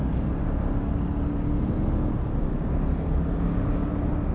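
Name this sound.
scooter engine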